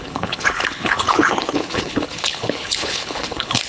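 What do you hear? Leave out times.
Close-miked raw red prawn being pulled apart and peeled by hands in plastic gloves, the shell crackling and clicking.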